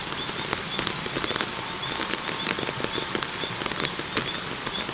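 Steady rain falling on the surrounding leaves and vegetation: an even hiss packed with dense, sharp ticks of drops landing close by.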